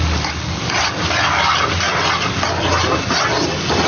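Sliced onions in spice paste sizzling in a non-stick wok, stirred and scraped with a spatula in repeated strokes.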